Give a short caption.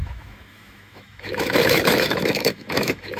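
Small die-cast toy cars clattering together in a plastic basket.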